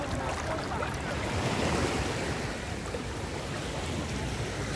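Seawater washing around a camera held at water level, with small waves sloshing and wind buffeting the microphone.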